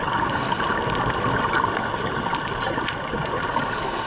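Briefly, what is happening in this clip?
Underwater ambience picked up by a submerged camera: a steady, muffled watery hiss with a few scattered faint clicks.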